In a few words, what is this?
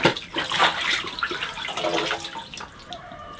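rooster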